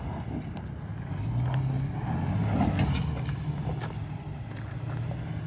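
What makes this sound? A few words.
vehicle engine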